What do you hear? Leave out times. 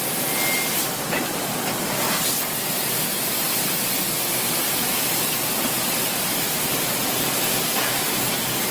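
SOLUPACK bag-filling and sealing machine running in a loud, steady hiss.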